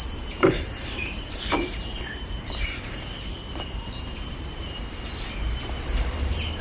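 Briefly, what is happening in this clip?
Steady high-pitched insect drone, with occasional short bird chirps, a few soft knocks and a low rumble underneath.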